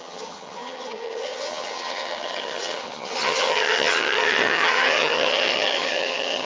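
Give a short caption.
1/10-scale RC crawler's electric motor and geared drivetrain whining, the pitch rising and falling with the throttle as the truck climbs over rocks.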